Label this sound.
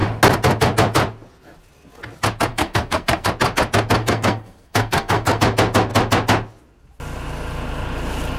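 mallet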